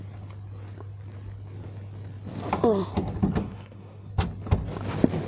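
Footsteps and knocks from walking with a handheld tablet, coming as a string of sharp clicks in the second half, with a short falling squeak about two and a half seconds in. A low steady hum runs underneath.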